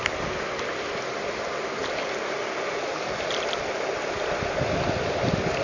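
Swimming-pool water gently splashing and lapping around a swimmer as she floats and starts a slow breaststroke, a steady wash with a few faint drip-like clicks.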